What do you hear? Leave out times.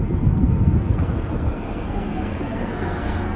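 Double-stack intermodal train's well cars rolling past, a steady rumble and clatter of wheels on rail.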